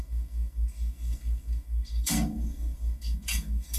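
A plastic clothes hanger is hooked onto a metal clothing rack, making a few light clicks near the end. Under it runs a steady low pulse, about four beats a second, and a brief vocal sound comes a little past halfway.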